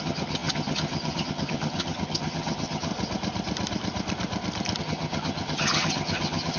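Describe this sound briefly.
A small engine running steadily at idle, with an even, rapid pulse.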